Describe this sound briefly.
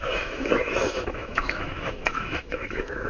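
Frozen milk ice being bitten and chewed close up: irregular crisp crunching and crackling.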